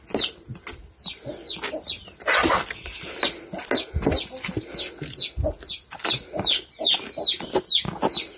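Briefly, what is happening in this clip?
Chickens peeping.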